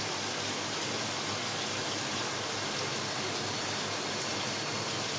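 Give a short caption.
Steady rushing, splashing noise of an aquarium's filter and aeration, with a low hum underneath.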